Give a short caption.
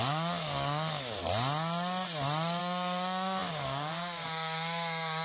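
Two-stroke chainsaw cutting into a teak trunk near full throttle.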